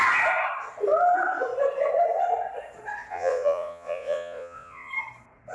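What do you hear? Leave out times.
A woman and a child laughing and shrieking with excitement.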